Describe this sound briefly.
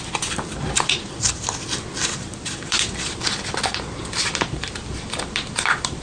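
Folded dollar bill crinkling in the fingers as its bow wings are pinched and flared out: faint, irregular paper crackles.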